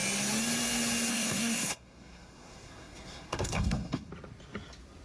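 Cordless drill-driver running for about two seconds to back out a screw from the plastic door-sill trim, its motor pitch rising slightly before it stops abruptly. A few knocks and rattles follow about a second and a half later.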